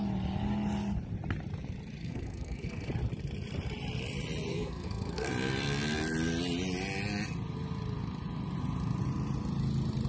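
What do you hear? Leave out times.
Engines of mud-bogging trucks and a small ATV running and revving.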